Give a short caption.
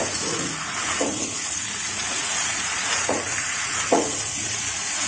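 Raw jackfruit pieces and spice paste sizzling in a nonstick wok as a silicone spatula stirs them, with about five short strokes of the spatula against the pan over the steady sizzle.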